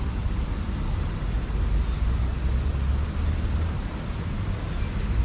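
A steady low rumble that wavers in level, strongest at the very bottom, over a faint, even outdoor hiss.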